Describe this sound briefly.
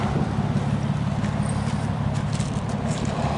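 Nissan Skyline GTS-t Type M's turbocharged RB20DET straight-six idling steadily through an aftermarket muffler, with no revving.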